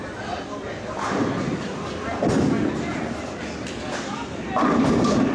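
Bowling alley din: background chatter with thuds and knocks of balls and pins. Near the end a louder stretch comes as a bowling ball is released onto the wooden lane and rolls away.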